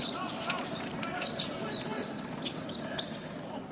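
Basketball game court sound: a ball bouncing on the hardwood floor during play, under faint shouts and chatter from players and the small crowd.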